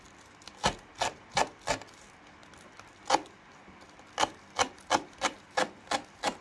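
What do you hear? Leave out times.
Kitchen knife chopping green onions on a wooden cutting board.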